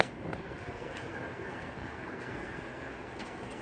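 Steady outdoor background hum with a single sharp knock just after the start.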